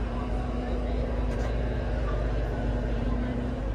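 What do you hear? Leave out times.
Steady low mechanical hum with faint background voices.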